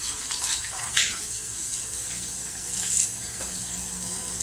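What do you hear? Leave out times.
Kitchen tap running into the sink as dishes are rinsed under it.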